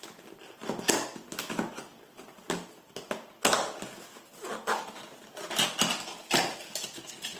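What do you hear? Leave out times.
Cardboard packaging being opened and handled: irregular scraping and rustling of cardboard with many sharp taps and knocks.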